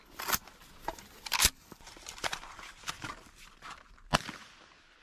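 Dry brush, twigs and grass crackling and rustling as a hunter shifts in a brush ground blind, with a few sharp snaps, the loudest about one and a half seconds in.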